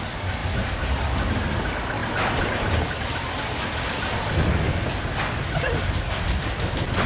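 Reverchon spinning wild-mouse coaster car rolling along its steel track: a steady low rumble from the wheels, broken by a few sharper rattles and clacks.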